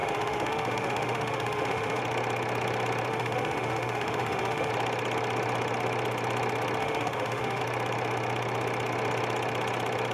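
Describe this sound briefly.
Super 8 film projector running steadily: an even mechanical whir over a low hum.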